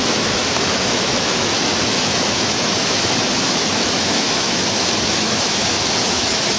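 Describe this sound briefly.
Mountain river rapids tumbling over boulders: a steady, unbroken rush of whitewater.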